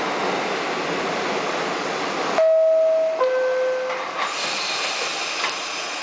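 R68A subway car's two-tone door chime, a higher tone then a lower a half, about two and a half seconds in, sounding as the doors are about to close. Before it a steady rushing noise of the stopped train, and after it a hiss.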